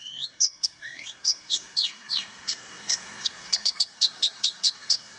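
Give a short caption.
Long-tailed shrike (cendet) calling: rapid runs of short, sharp chattering notes, broken by a few brief pauses.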